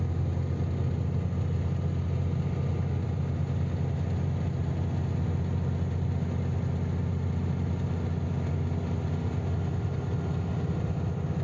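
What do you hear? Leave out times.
Truck's diesel engine running steadily while cruising, a low, even drone heard from inside the cab.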